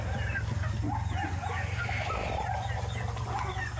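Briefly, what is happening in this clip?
Chickens clucking and giving short, high, falling chirps close by, over a low steady rumble.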